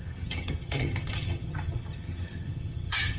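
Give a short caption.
A few irregular metal clinks of a hand tool being picked up and fitted to the lower ball joint nut on a front hub, over a steady low hum.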